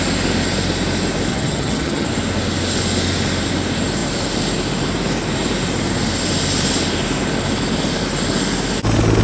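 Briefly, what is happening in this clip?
Fire-department rescue helicopter idling on the ground with its rotor turning: a steady turbine whine over rotor and engine noise.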